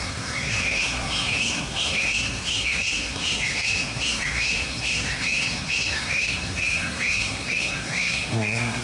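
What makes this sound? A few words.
fly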